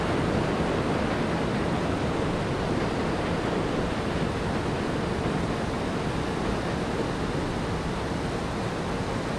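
Distant, steady rushing rumble of a Kawasaki R211A subway train running on elevated track, fading slowly as it pulls into the station, with a faint steady hum.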